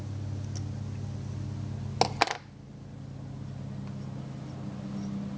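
Metal carburetor parts handled on a workbench as the float bowl is fitted back onto a Kohler K-series carburetor, with two sharp clicks a quarter second apart about two seconds in. A steady low hum runs underneath.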